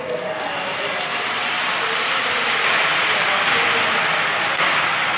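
Hot oil sizzling around strands of gram-flour sev dough as they are pressed into the pan to deep-fry. The sizzle builds over the first couple of seconds, with a few sharp crackles.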